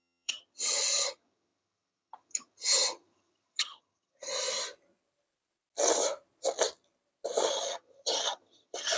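Slurping of spicy fermented rice noodles sucked into the mouth, about eight breathy slurps each under a second long, a few led by a sharp wet smack.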